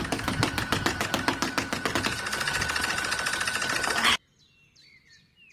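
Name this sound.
footsteps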